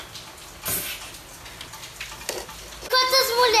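A few light clicks and knocks of plastic toy dishes being handled in a plastic toy basket, then a high-pitched voice starts talking loudly about three seconds in.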